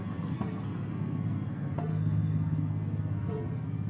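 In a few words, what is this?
vehicle engine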